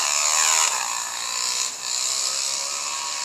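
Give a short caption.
Dirt bike engine revving, rising and falling in pitch, thin and without bass as it plays back through an old video camera's small speaker.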